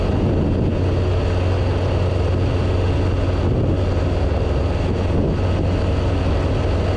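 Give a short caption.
Phantom ultralight aircraft's engine and propeller running steadily in powered flight, a constant low drone with wind rush over it.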